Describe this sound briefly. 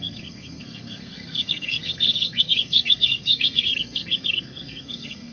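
Sooty-headed bulbuls calling in short bursts of quick chattering notes.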